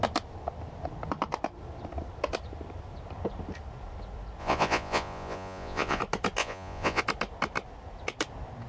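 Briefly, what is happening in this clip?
Hammer blows on a long steel tool wedged into the plastic lid of a lead-acid car battery, driving it in to break the case open. The strikes are sharp taps, mostly in quick groups of two to four, repeating through the whole stretch.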